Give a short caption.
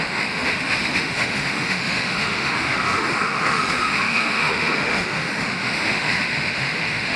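New York City subway train moving along the platform track, with a steady rumble and rattle of wheels on rails.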